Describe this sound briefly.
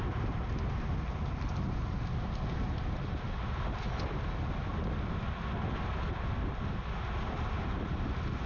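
Wind rushing over a racing cyclist's camera microphone at speed: a steady low rumble.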